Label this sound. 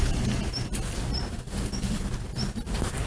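bird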